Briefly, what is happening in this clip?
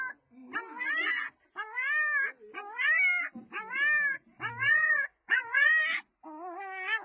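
Young puppy crying.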